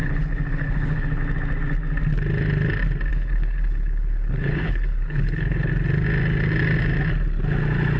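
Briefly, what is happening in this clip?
Small engine of a kids' four-wheeler ATV running, first at a steady idle with a few clicks and knocks.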